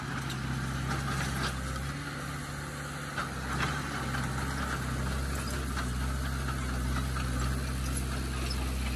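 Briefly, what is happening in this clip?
Bulldozer's diesel engine running steadily under load, with a squealing haze from the working machine and a few sharp clicks or knocks.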